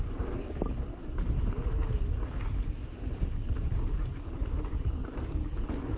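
Mountain bike rolling down a dirt trail: a steady rumble of wind on the microphone and tyres on the ground, with a few light clicks.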